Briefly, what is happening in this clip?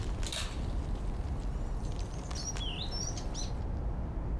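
Outdoor field ambience: a steady low rumble of wind.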